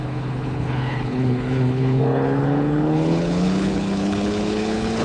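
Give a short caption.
Car engines and exhausts running at rolling speed: a steady drone that climbs in pitch each time the cars accelerate, several times over.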